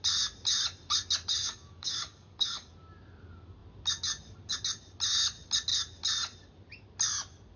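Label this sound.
lorikeet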